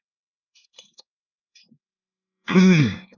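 Light clicks from a computer mouse and keyboard, a few scattered taps. About two seconds in comes a short, louder wordless vocal sound from a person, the loudest thing heard.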